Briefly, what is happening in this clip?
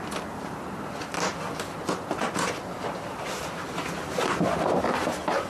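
Plastic water barrier sheet being peeled off a van's sliding-door inner frame: scattered crackles and rustles of the plastic, in small clusters.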